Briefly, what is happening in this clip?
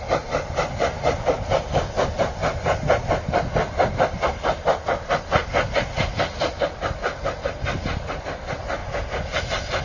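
Steam locomotive, the Great Western pannier tank No. 6412, working a train, its exhaust chuffing in a rapid even beat that fades as the train draws away.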